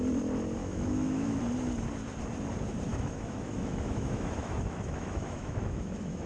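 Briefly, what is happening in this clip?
Dirt bike engine running under load close to the microphone, its pitch rising and falling as the throttle opens and closes.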